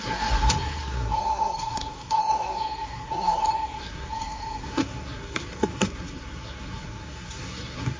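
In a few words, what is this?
car engine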